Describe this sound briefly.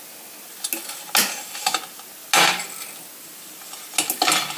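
Irregular sharp metallic knocks and clatter from a brass Eureka clock movement being handled.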